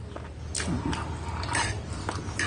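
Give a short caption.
Fork and knife clinking and scraping against a dinner plate at irregular intervals while food is cut and picked up, with chewing between the clinks.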